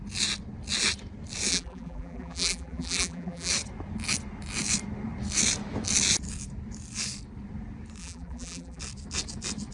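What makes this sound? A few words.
straight razor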